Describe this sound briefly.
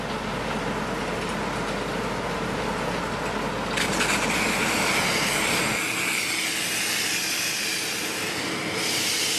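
Asphalt paver running: a steady engine drone with mechanical rattle and clatter.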